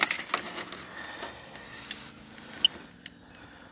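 Handling noise from a phone with solar eclipse glasses held over its lens: a quick run of clicks and knocks in the first half-second or so, then a faint steady low hum with a few small clicks.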